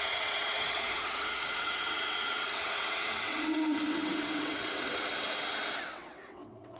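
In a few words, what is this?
heat gun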